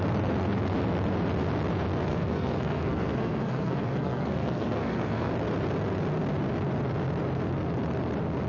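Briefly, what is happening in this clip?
Ariane 5 rocket at liftoff: its Vulcain main engine and two solid rocket boosters give a steady, dense roar.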